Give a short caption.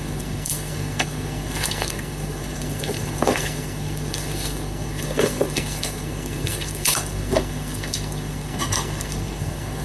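Oden ingredients dropped one at a time into a clay pot of dashi broth.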